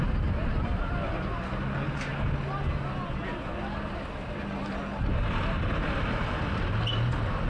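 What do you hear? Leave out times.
Farm tractor engines running as wrecked banger cars are dragged off the track, with voices in the background. The sound changes abruptly a few times.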